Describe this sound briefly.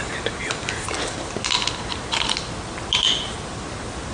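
A few short clicks and small rustles of small items being handled, with soft mouth sounds.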